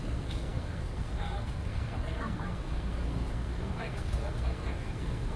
敦親公園, Da'an Dist., Taipei City - in the Park
in the Park, Very hot weather, Bird calls, Traffic noise